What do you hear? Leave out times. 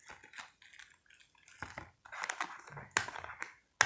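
Plastic shrink wrap on a Blu-ray case crinkling as the case is handled, with irregular sharp clicks and taps of the case and its contents.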